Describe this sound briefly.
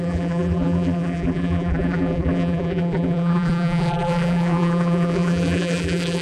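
Dirt bike engines running at race pace, a steady drone with the pitch rising and falling.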